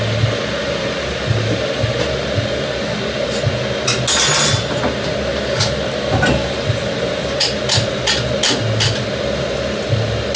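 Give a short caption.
Kitchen clatter: scattered clinks and knocks of crockery and cutlery being handled, with a steady hum underneath.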